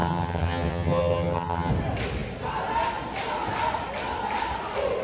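Basketball bouncing on a hardwood gym floor, a few heavy thuds and then a run of sharper bounces about every half second, over the chatter of a crowd in the gym.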